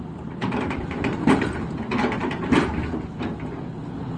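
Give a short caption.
Kato HD512 crawler excavator's diesel engine running steadily under load as it digs pond mud and piles it onto the bank, with frequent clanks and knocks from the bucket and arm.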